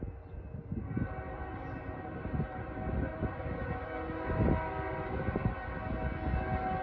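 Air horns of two approaching CSX diesel freight locomotives blowing for grade crossings: long, held chords overlapping one another. Irregular low rumbling and thumps run underneath.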